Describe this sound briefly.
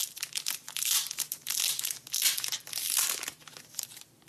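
Clear plastic wrapping crinkling and tearing as a photocard pack is unwrapped by hand.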